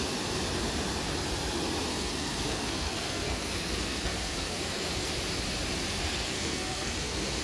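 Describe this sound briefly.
Large waterfall in heavy rainy-season flow, a steady loud rush of falling water.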